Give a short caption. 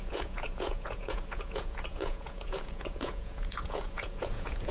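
A person chewing crunchy food close to the microphone: a cold salad of julienned vegetables and glass noodles, with kimchi.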